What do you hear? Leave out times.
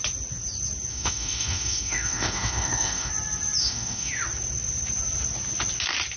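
A steady, high-pitched buzz of an insect chorus, with several sharp cracks and rustles and a few faint bird calls.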